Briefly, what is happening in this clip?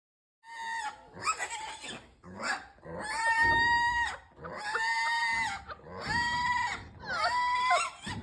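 Pet pig squealing while held in someone's arms: a run of about ten high, shrill squeals.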